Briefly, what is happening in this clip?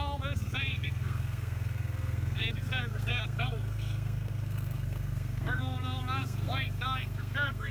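A small off-road vehicle's engine running steadily with a low, even hum while it is driven along a rough trail, with a voice heard over it.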